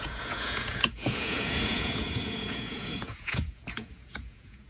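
Tarot cards being handled: a soft sliding rustle of cards for about three seconds, then a few light taps as cards are set down.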